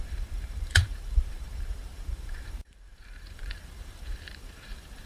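Low wind rumble and handling noise on a small action-camera microphone, with one sharp click about a second in and a few faint, short distant calls. The rumble drops abruptly for a moment a little before three seconds in.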